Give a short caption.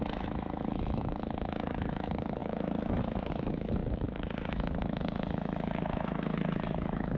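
Helicopter approaching, its rotor and turbine sound growing steadily louder as it closes in.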